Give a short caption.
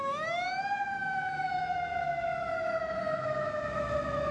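Fire engine running as it pulls out.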